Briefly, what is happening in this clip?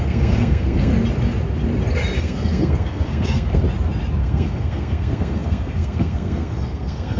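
Passenger train coach running on the rails: steady rumble of wheels on track.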